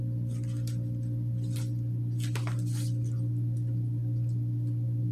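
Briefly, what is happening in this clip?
A steady low hum or drone with a few fainter, higher steady tones over it, unchanging throughout. A handful of faint, brief ticks come and go over it.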